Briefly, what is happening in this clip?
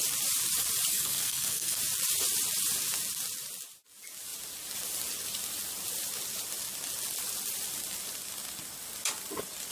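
Dried anchovies and chopped torch ginger flower sizzling as they are stir-fried in a wok, stirred with a silicone spatula.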